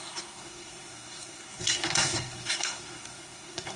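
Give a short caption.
Cordless drill-driver driving screws into the plastic case of a rebuilt battery pack.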